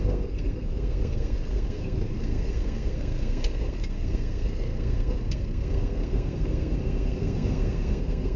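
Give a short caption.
Airliner cockpit noise during the takeoff roll: a steady loud rumble of the engines at takeoff power and the wheels running on the runway, with a few faint clicks.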